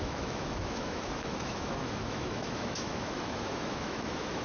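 Wood campfire crackling: a steady hiss with a scatter of sharp pops, the loudest about two and a half seconds in.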